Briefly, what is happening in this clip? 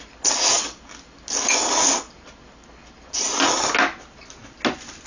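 Jjajang noodles (in black-bean sauce) slurped up from a bowl with chopsticks, several long slurps one after another.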